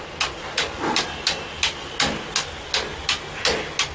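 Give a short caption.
A table tennis ball bouncing over and over on a computer keyboard used as a paddle.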